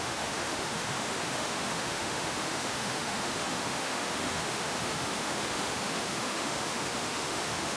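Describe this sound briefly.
Rushing water of the South Fork Skokomish River.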